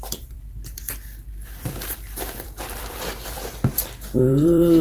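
Black shredded-paper box filler rustling and crackling as hands dig through it, with a few sharp crackles.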